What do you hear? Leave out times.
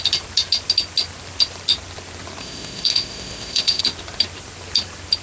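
Two metal-wheeled Beyblade spinning tops clashing in a plastic stadium.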